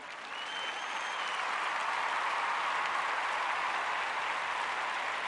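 Audience applause, fading in over the first couple of seconds and then holding steady, with a brief whistle about a second in.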